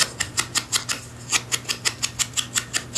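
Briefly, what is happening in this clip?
A sponge dauber dabbed quickly and lightly on the edge of a small cardstock circle, inking it.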